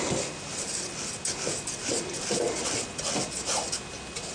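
Cloth buffing wheel being pressed and twisted by hand onto a bench polisher's threaded tapered spindle: faint rubbing and scraping with scattered small clicks.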